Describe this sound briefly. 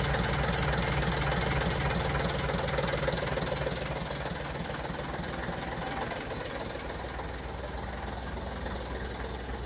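Diesel engine of a half-cab double-deck bus running at idle with a steady low beat, just after its fuel injection pump and injectors were remanufactured.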